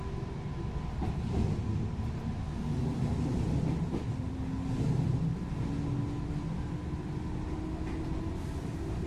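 JR 221 series electric train running, heard on board: rumble from the wheels and rails with a motor and gear hum that climbs slowly in pitch as the train gains speed.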